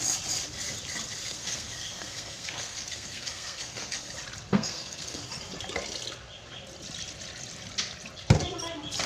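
Tap water running into a rice-cooker pot in a stainless-steel sink while a hand swishes and rubs the contents under the stream. Two sharp knocks stand out, one about halfway through and a louder one near the end.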